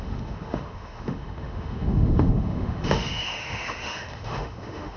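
Kayak landing at a gravel riverbank: wading and water sloshing in the shallows with small knocks and clicks, wind buffeting the microphone with a low rumble about two seconds in, and a brief hiss lasting about a second just after.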